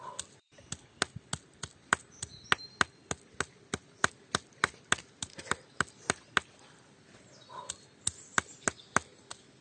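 A hand-held stone pounding food on a large rock: sharp stone-on-stone knocks, about three a second, with a short pause about two-thirds of the way through.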